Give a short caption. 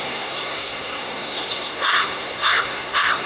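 Outdoor nature ambience: a steady hiss with birds chirping.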